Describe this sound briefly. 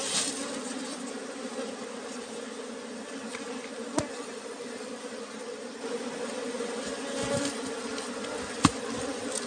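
Swarm of honeybees buzzing around their exposed comb, a steady hum.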